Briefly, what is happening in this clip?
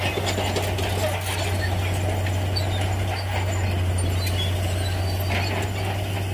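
Shantui bulldozer's diesel engine running with a steady low drone.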